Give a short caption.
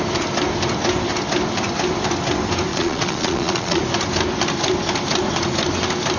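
Heidelberg Speedmaster SM 74 sheetfed offset press running, a steady mechanical hum under a fast, even clatter of clicks from the sheet-feeding and printing mechanism.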